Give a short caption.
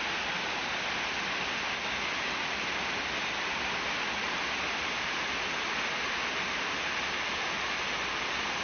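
A small rocky stream, its water rushing and splashing steadily and loudly close by.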